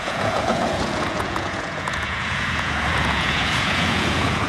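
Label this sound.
road traffic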